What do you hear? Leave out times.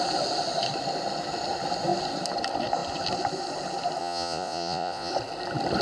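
Scuba diver breathing underwater, heard through the camera housing.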